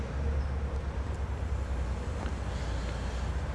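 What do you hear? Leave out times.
A steady low rumble with an even hiss over it: outdoor background noise.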